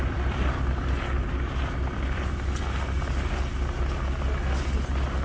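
Steady low rumble of street noise, with idling vehicles and wind on the microphone.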